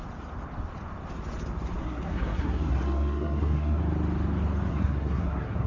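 A motor vehicle's engine hum swelling about one and a half seconds in and easing off near the end, as it passes.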